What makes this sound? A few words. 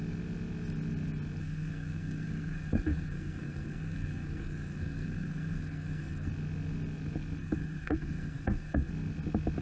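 kayak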